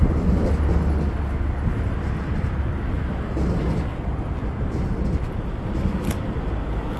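Steady road traffic noise, a low rumble over an even hiss, with a few short sharp clicks in the second half.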